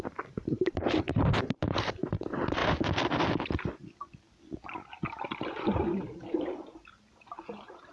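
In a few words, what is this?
water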